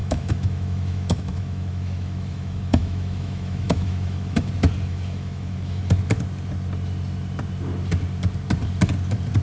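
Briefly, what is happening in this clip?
Typing on a computer keyboard: irregular key clicks in short runs, over a steady low hum.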